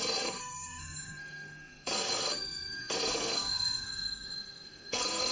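Desk telephone ringing in short double rings, two rings close together and then a longer pause, four rings in all. The ringing stops near the end as the handset is lifted with a light click.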